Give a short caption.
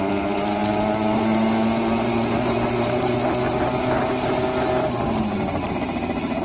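Jawa Mustang moped's 50 cc two-stroke single-cylinder engine under way.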